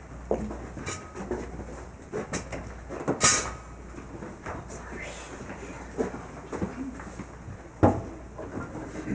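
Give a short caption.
Scattered knocks and clicks of people moving about and handling instruments and equipment, with faint murmuring voices.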